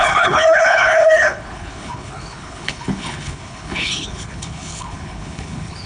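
A rooster crowing once, a single loud call lasting about two seconds.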